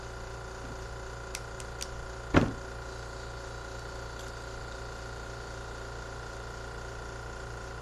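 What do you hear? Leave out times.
A small metal hand tool picking and prying at a tight part on a four-barrel carburetor: a couple of faint clicks.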